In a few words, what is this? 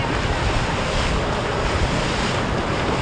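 wind and waves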